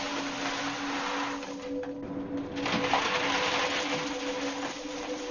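Stream of coins pouring into a metal box, a continuous metallic clinking rush that drops away briefly about two seconds in, then resumes. Two steady low tones hum underneath throughout.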